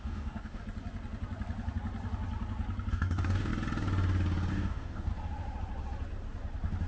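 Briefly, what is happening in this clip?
Busy street traffic, led by the small engines of auto-rickshaws (tuk-tuks) running close by along with cars, as a steady loud rumble that swells for a stretch late on.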